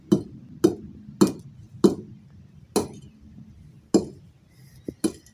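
A series of sharp, short clicks, seven strong ones with a fainter one just before the last, coming every half second to a second.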